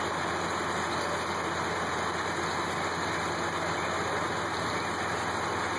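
Fire apparatus engines running steadily: a continuous drone with a constant low hum and no changes in pitch or level.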